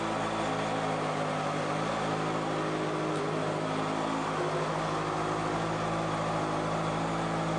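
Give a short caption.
2016 Honda CBR650F's inline-four engine idling steadily through a Two Brothers Racing aftermarket exhaust.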